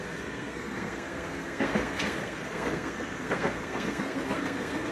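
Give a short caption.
Nagoya Municipal Subway 3000-series chopper-controlled electric train running, heard from inside the car.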